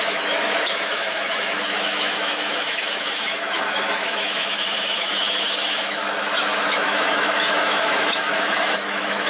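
Sandpaper rubbing against a wooden knife handle spinning on an electric lathe: a hiss that comes in passes of a few seconds with short breaks between them and grows softer in the last few seconds. Under it, the lathe's motor gives a steady hum.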